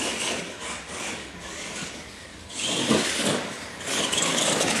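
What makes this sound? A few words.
RC truck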